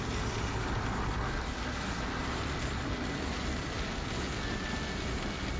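Steady rumble of a car driving on a wet road, heard from inside the cabin: engine and road noise with tyres running over rain-soaked tarmac.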